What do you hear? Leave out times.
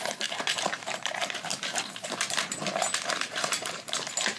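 A dog eating dry kibble fast from a plastic bowl: rapid crunching with pellets clattering against the bowl, nearly nonstop with a few brief pauses.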